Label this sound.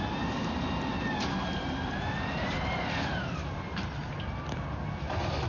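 siren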